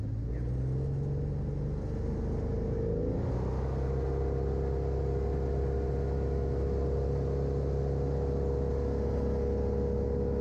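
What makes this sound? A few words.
aircraft engine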